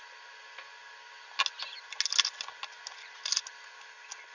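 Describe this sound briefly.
Scattered sharp clicks and taps of small hand tools, pliers and a soldering iron, and parts being handled on a workbench during soldering of a drone flight controller, some in quick clusters, over a faint steady hum.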